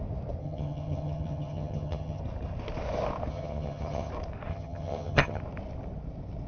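Paintball marker being moved about behind cover, with rustling and scraping from the handling, and a single sharp paintball shot about five and a half seconds in.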